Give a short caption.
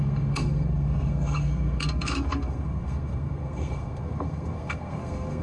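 Light metallic clinks and taps of steel nuts, bolts and washers being handled against a lathe faceplate while an aluminium block is clamped to it.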